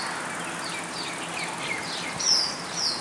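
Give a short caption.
Many small birds chirping in quick, short notes over a steady outdoor background hiss.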